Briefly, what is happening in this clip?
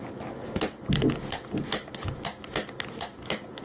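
Sharp clicks and taps of plastic drill parts being handled and fitted.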